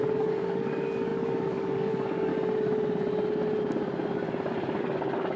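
JASDF UH-60J rescue helicopter hovering close by: rapid rotor-blade chop over a steady whine from its turbines and transmission, with the chop growing stronger near the end.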